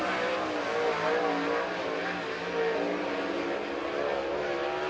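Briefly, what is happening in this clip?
Winged sprint car V8 engine running hard around a dirt oval, its pitch repeatedly rising and falling as it accelerates and backs off through the laps.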